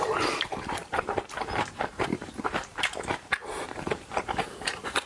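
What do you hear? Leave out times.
Close-miked mouth sounds of a man chewing mouthfuls of bibimbap and spicy cabbage soup: a continuous run of small smacks and clicks.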